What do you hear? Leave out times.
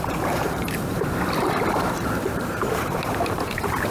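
Muffled rustling and scattered light knocks of gear being handled in a plastic fishing kayak, over a haze of water and wind noise on a wet camera microphone.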